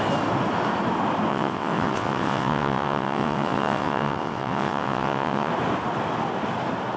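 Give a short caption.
Jet airliner engines running.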